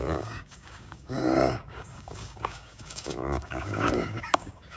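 Young Rottweiler growling in short bouts while tugging on a bite tug, loudest about one and a half seconds in. A sharp click comes about four and a half seconds in.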